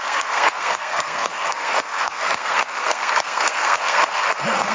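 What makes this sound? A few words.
applause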